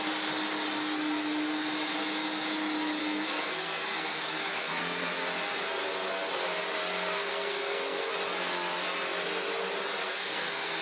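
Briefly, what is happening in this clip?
Panasonic MC-E42N upright vacuum cleaner's 650-watt motor running steadily on carpet with the brush roll turning.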